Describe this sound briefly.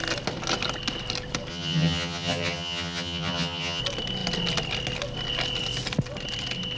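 Crickets chirping in a steady, slightly pulsing high trill.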